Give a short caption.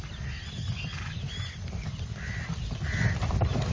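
Horses galloping: a steady run of hoofbeats.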